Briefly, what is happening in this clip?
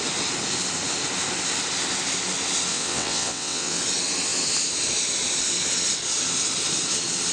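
Pilatus PC-12's single turboprop engine running at taxi power as the aircraft taxis in toward the listener.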